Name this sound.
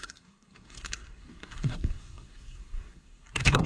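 fish splashing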